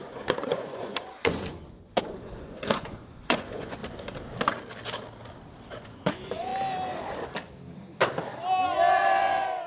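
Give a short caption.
Skateboard wheels rolling on pavement, with sharp pops and clacks of tricks and board landings at irregular moments.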